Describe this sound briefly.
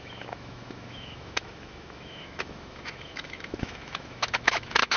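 Scattered sharp metal clicks and knocks as a piston, ring compressor and tools are handled on a bare engine block.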